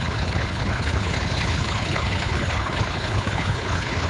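Dump truck's diesel engine idling with a steady low rumble.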